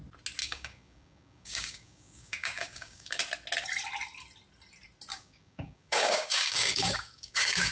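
Drink being made in a tall glass. Powder is tipped from a stick pack, then liquid is poured in with a briefly rising pitch as the glass fills. Near the end, ice cubes are scooped from a plastic container and clatter into the glass in two loud spills.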